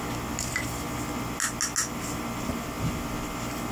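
Sharp plastic clicks from small toy eyeshadow compacts being handled: three quick clicks a little under one and a half seconds in, and one more near the end as a compact's clear lid is opened.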